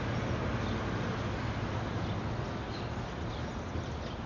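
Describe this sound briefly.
Outdoor street ambience.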